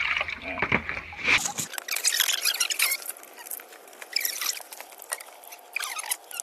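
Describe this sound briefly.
Water splashing and trickling as a hand swishes through muddy pit water, rinsing mud off a large quartz crystal, with irregular drips and small splashes.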